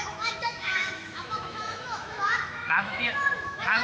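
Children's voices: high-pitched calls and chatter of children at play, with several short louder calls.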